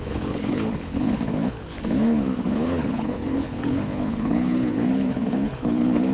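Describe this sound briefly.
Dirt bike engine being ridden on a trail, revving up and down over and over as the throttle is opened and closed.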